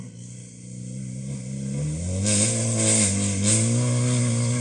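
Rally car engine approaching unseen on the stage, getting steadily louder, its note rising from about a second in and rising and falling with the throttle. A hiss joins from about halfway through.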